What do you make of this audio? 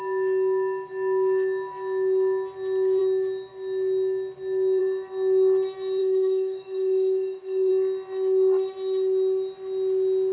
Sound effects > Objects / House appliances
tibetan bowl / cuenco tibetano
cuenco tibetano, grabado con rode nt5 y sounddevices mixpre6 ------------------------------------------------------------------------------------------------------------- tibetan bowl, recorded with rode nt5 and sounddevices mixpre6
cuenco-tibetano, tibetan, cuenco, meditation, frecuencias, drone, tibetan-bowl, bowl